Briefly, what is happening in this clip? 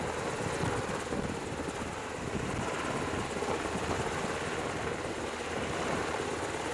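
UH-60L Black Hawk helicopter's rotor and twin turboshaft engines running loud as it flies overhead.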